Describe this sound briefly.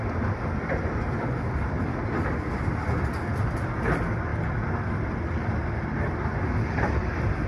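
Volk's Electric Railway car running along the track.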